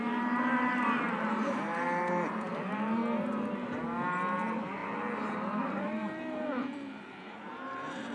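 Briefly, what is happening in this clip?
A large herd of cattle mooing, many calls overlapping one another without a break.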